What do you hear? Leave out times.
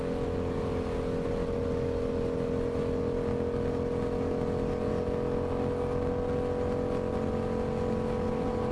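Yamaha R7's parallel-twin engine pulling steadily at highway cruising speed, carrying a rider and a passenger.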